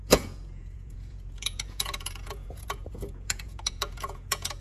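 A 17 mm wrench clicking and clinking against a turbo coolant line fitting as it is turned loose: one sharp click just after the start, then a run of irregular light clicks.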